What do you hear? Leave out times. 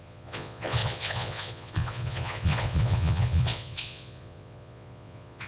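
Quiche filling of eggs, grated zucchini and cheese being stirred in a stainless steel mixing bowl with a wooden-handled utensil, scraping and tapping against the metal.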